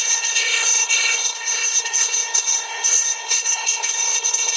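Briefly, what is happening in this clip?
Table saw with a drill-driven turning rig running steadily while a square board is spun against the blade and cut round.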